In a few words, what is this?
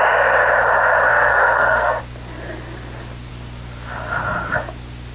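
breathing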